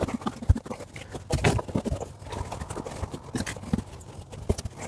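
Irregular knocks, taps and rustling from hands-on work at wooden wall framing as stone-wool insulation is handled and fitted.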